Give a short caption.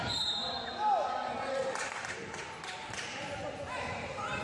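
A basketball bouncing on a gym's hardwood floor during play, with many voices from players and spectators echoing in the hall.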